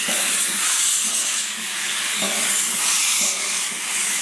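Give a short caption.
Small tank steam locomotive moving slowly with its cylinder drain cocks open, hissing loudly as steam blasts out low at the cylinders, with a soft regular chuff under the hiss.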